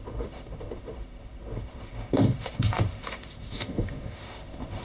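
A few light, sharp clicks and taps, bunched about two to three seconds in with a couple more near four seconds, over a low steady room hum.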